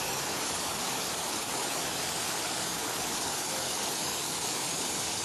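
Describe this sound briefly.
Steady rush of water from Crabtree Falls and its creek tumbling over the rocks below.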